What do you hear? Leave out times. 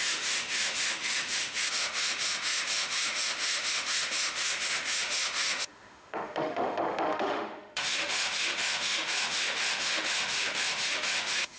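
Sandpaper rubbed by hand along the grooves of an old ridged wooden board.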